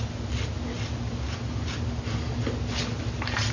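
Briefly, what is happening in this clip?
Rex Supply Co Ambassador double-edge safety razor with a Gillette Silver Blue blade, faintly scraping through stubble in short repeated strokes.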